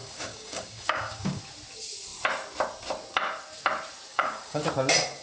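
Kitchen utensils clicking and knocking against dishes during food preparation, a run of short sharp knocks about two to three a second.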